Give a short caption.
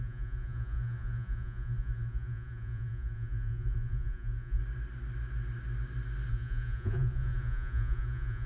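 Steady low rumble of road traffic, swelling briefly a few times as vehicles pass.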